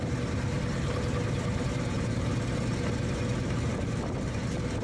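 1933 Chevrolet truck's 194 cubic-inch six-cylinder engine running steadily as the truck drives along a gravel road, heard from inside the cab with a steady whine above the engine note.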